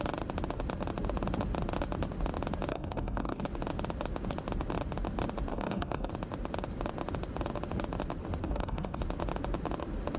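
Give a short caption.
Car driving over rough, cracked and patched asphalt, heard from inside the cabin: a steady low rumble of tyre and road noise with a dense, rapid crackle.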